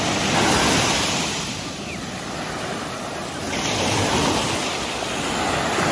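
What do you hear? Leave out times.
Small sea waves breaking and washing up a sandy beach.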